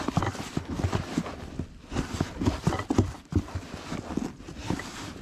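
Hands stirring and kneading damp feeder groundbait mixed with crushed corn in a bucket: an irregular run of dull thuds and rustles, several a second.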